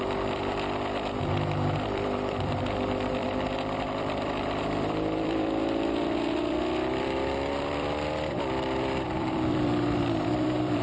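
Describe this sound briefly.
Ducati 848 Evo L-twin engine at track speed, revs climbing and falling through gear changes and corner entries.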